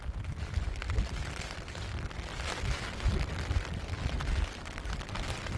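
Heavy rain falling in a strong gusting wind, with a steady patter of drops and the gusts rumbling on the microphone.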